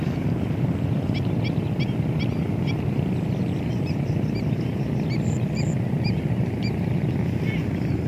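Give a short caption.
Many short, high bird chirps from several birds calling across an open wetland, over a steady low rumble.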